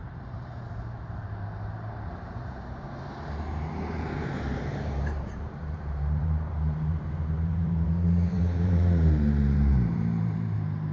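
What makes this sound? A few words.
car engine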